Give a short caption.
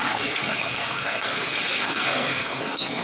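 Wheat-flour poori deep-frying in hot oil in an iron kadai: a steady, even sizzle of bubbling oil.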